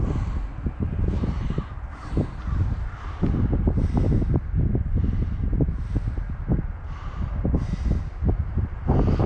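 Gusty wind buffeting the microphone: a low rumble that rises and falls throughout, with short raspy sounds repeating about once a second above it.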